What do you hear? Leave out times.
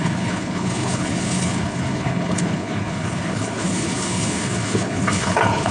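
Steady low background hum.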